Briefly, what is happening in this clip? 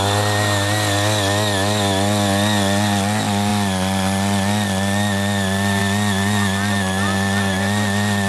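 CHING YEE CY80 mini power tiller's small petrol engine running steadily under load as its rotary tines dig through weedy soil. The engine note wavers slightly as the load changes.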